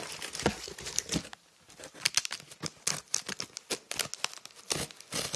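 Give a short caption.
A cardboard shipping box being cut and torn open by hand: irregular scraping, tearing and crinkling of cardboard.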